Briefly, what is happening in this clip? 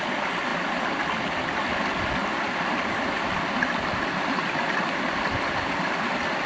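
Creek water running steadily at a beaver dam, a continuous rushing.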